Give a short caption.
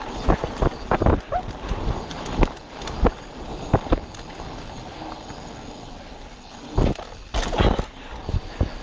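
A 2021 Polygon Siskiu T7 full-suspension 29er mountain bike riding fast down a dirt trail: the tyres roll over the dirt, and sharp knocks and rattles come from the bike at irregular moments as it goes over bumps.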